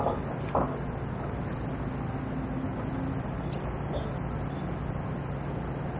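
Steady outdoor background of a swollen river flowing, with a faint low hum like distant road traffic under it. Two short knocks sound in the first second.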